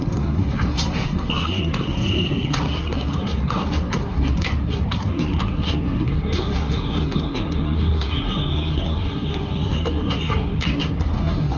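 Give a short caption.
Close-miked chewing and mouth sounds of someone eating chicken biryani by hand, with many small wet clicks scattered throughout.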